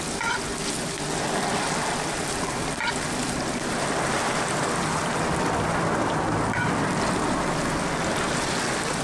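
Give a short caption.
Sweet rice-dough pancakes (hotteok) frying in oil on a flat steel griddle: a steady sizzle.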